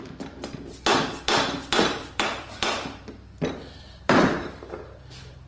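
About ten uneven mallet blows on an induction motor's end shield, with a gap in the middle. They are driving the bearing housing off the rotor and its bearing, and each blow rings briefly.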